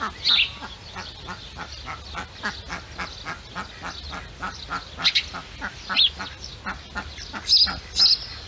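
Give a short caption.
Ducks and other birds calling: a fast, steady run of short calls, with sharp high-pitched calls over it that come in clusters of two to four.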